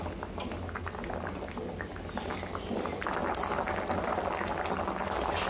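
Thick spicy gravy with gram-flour thopa pieces simmering in a kadhai, bubbling in many quick small pops. It is being cooked down to thicken. The popping grows busier about three seconds in.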